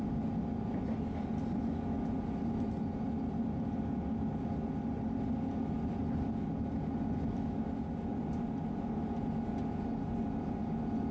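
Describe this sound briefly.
Class 158 diesel multiple unit heard on board while under way: its underfloor diesel engine runs at a constant speed with a steady, unchanging hum over the rumble of the train.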